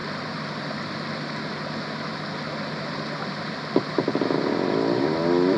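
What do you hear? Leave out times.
Steady rush of a forest stream, with water running along a split-bamboo channel.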